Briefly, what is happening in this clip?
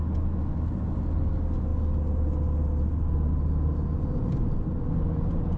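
2001 Mini One R50's 1.6-litre four-cylinder petrol engine and tyre noise heard from inside the cabin while driving: a steady low drone with road noise over it. The engine note steps up or down a few times.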